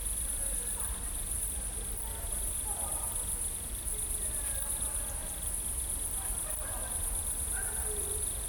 Soundscapes > Nature
20250906 20h10 Gergueil NW entrance (Pt 1 out of 2)- DJI3
Subject : Ambience recording at the NW entrance of Gregueil, during the early Brame season. Date YMD : 2025 September 06 around 20h10 Location : Gergueil 21410 Bourgogne-Franche-Comte Côte-d'Or France Hardware : Dji Mic 3 internal recording. Weather : Processing : Trimmed and normalised in Audacity.